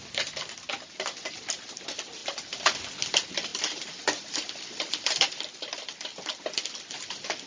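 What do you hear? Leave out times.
Heavy rain and small hail pattering on the ground and nearby surfaces: a dense, steady run of sharp ticks, with no lulls.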